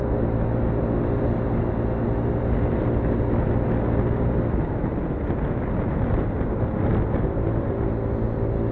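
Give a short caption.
Motor scooter's small engine running steadily while riding, over road and wind noise.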